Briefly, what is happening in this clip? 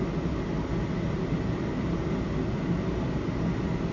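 Steady room background noise: a low rumble and hiss with faint steady high tones, unchanging throughout, like ventilation or equipment running in an empty room.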